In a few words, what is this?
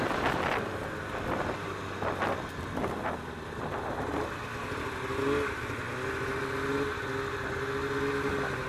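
snowmobile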